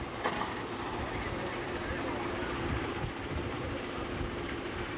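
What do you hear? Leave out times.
Freight train switching: a diesel locomotive runs steadily with a constant hum and low rumble, with a few short knocks from the rail cars.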